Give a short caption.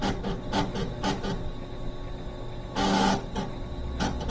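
IBM Displaywriter 8-inch diskette drives working: irregular clicks and short scraping rasps.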